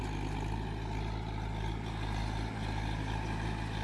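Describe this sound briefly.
Swaraj 843 XM tractor's diesel engine running steadily as it works through a flooded paddy field, its engine note shifting a few times.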